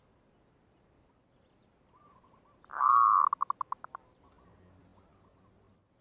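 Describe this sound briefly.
Zebra dove cooing.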